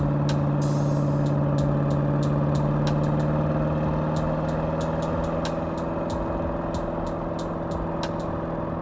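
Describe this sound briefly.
Porsche Cayenne Turbo GT's twin-turbo 4.0-litre V8 cruising at steady revs: a constant low engine note over road noise, with scattered light ticks.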